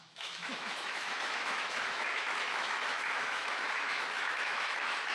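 Audience applauding, the clapping rising a moment in and then holding steady.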